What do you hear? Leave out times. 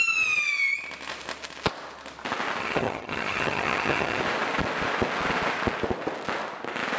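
Fireworks going off: rapid sharp cracks.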